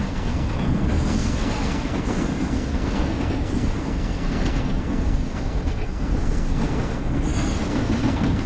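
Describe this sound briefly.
Double-stack container well cars of a freight train rolling past close by: a steady low rumble of steel wheels on the rails.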